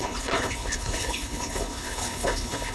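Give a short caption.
Milk and sugar mixture simmering on lowered heat in a stainless steel pan while a wooden spoon stirs it: faint bubbling.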